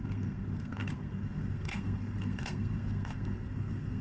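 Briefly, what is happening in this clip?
A husky chewing a dried, furry lamb ear with its back teeth, giving irregular sharp crunches as the dry skin cracks.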